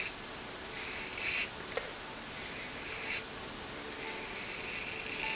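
Four quiet, scratchy rubbing strokes of a craft tool worked against paper or foam, each lasting roughly half a second to a second and a half, with a faint tap about one and a half seconds in.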